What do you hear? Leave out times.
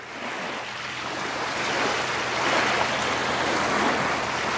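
Sea waves washing and breaking close by.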